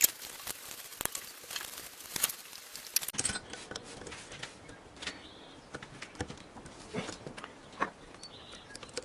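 Scattered light metallic clicks and taps from a hand lever valve spring compressor on a Renault Logan 1.4 cylinder head, as valve springs are pressed down and the valve keepers taken out.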